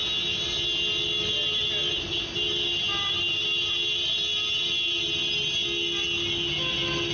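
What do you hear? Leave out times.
Vehicle horns blaring from a line of farmers' pickup trucks in a protest drive, over street traffic noise.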